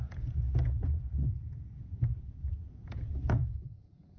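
Dull thumps and a handful of sharp knocks against a plastic kayak as a bass is handled on board, going quieter near the end.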